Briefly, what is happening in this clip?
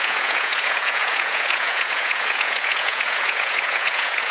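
Studio audience applauding, many hands clapping at a steady level.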